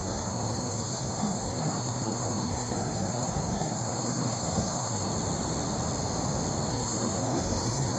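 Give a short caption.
Night insects, crickets, trilling steadily in a high, unbroken chorus. Beneath them a broad low rumble grows steadily louder throughout.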